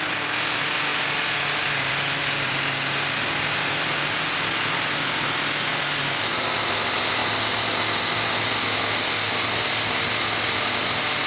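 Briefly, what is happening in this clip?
Metabo electric drill running steadily at speed, spinning a wooden rod that a fixed blade in a clamped jig is shaving round.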